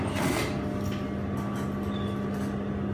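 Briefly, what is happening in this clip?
Steady electric hum of industrial sewing machines in a workshop, with fabric rustling and a few light knocks as a garment is handled at the needle.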